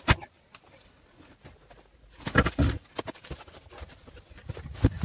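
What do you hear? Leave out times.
Tyre lever knocking and scraping against the steel wheel rim while a tractor tyre's bead is levered onto the rim.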